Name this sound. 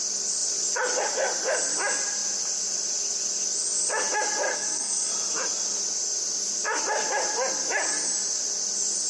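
dog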